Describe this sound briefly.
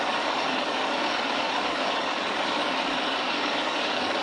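Milling machine running steadily with a 3 mm end mill cutting a keyway into a brass workpiece in shallow passes of about 0.05 mm. An even, unbroken machine whir with several steady tones.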